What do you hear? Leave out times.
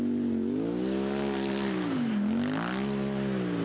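Hill-climb UTV buggy engine revving hard under full load on a steep dirt climb.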